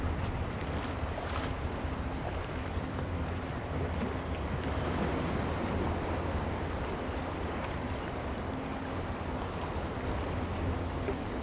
漁福漁港, Hsiao Liouciou Island - Small pier
Waves and tides, Small pier
Zoom H2n MS +XY